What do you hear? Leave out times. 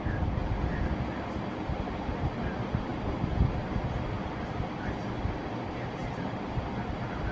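Steady low rumbling background noise, with no sudden events.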